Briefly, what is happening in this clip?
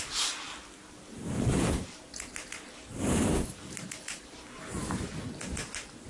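Small stainless steel scissors snipping right at the microphone in quick clusters of crisp snips. Soft brushing rubs against the microphone's fur windscreen come between them.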